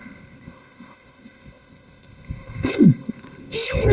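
Muffled underwater ambience of a river, a low quiet rumble, heard through a submerged camera. Near the end come two short pitched sounds that glide down in pitch, the second louder and carrying several overtones.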